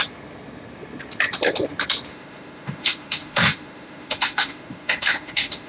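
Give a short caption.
Computer keyboard being typed on, faintly, in short bursts of keystrokes.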